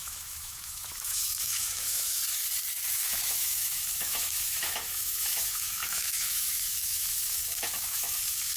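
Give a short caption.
Eggs sizzling in a cast-iron skillet while a utensil stirs and scrapes them around the pan.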